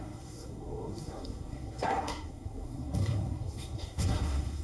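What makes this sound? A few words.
lumber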